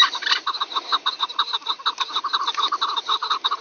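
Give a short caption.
Chukar partridges calling in rapid, repeated clucking series.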